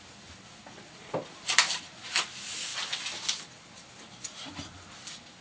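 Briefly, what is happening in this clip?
Handling noise at a meeting table: scattered knocks, clicks and rustles as a laptop and other things are set down and moved.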